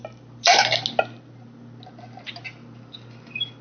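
Plastic measuring spoons on a ring clattering against each other and the plastic funnel: one short burst of several quick knocks under a second in, then a few light clicks.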